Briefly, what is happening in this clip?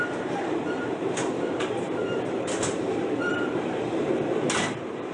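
Passenger train car rolling at speed, heard from aboard: a steady rumble of wheels on rails, with a few sharp clacks.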